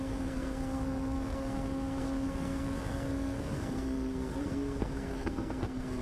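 Kawasaki ZX-10R inline-four engine running at a steady high-speed cruise under wind rush, its pitch dropping about three and a half seconds in as the throttle is rolled off, with a few exhaust pops near the end.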